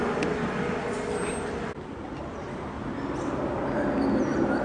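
Jet airliner engines rumbling overhead on approach. About two seconds in the sound cuts abruptly to a second, smaller jet, whose rumble grows steadily louder as it nears.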